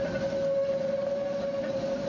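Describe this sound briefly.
Electric street trams rolling past on their rails.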